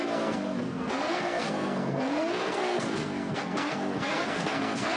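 Car engines revving repeatedly, loud, the pitch sweeping up and falling back again and again.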